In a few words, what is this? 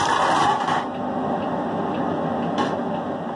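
bingo cage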